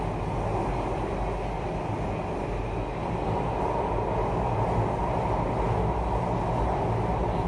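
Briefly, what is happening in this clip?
Alstom Metropolis C830 metro train running through a tunnel, heard from inside the car.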